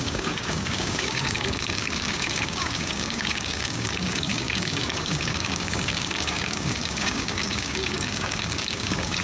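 Kushikatsu skewers deep-frying in hot oil in an aluminium mess tin: a steady bubbling sizzle with a constant fine crackle.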